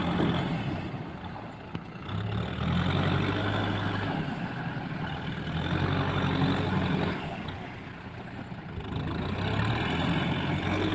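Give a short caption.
Kubota tractor's diesel engine working under load as it pushes mud with its front blade through a flooded field.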